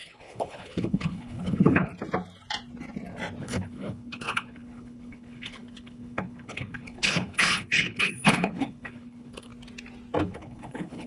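Scattered light knocks, taps and rustles of hands handling parts and tools at the back of a contractor table saw, busiest a little past the middle. A faint, steady low hum sounds underneath in two stretches.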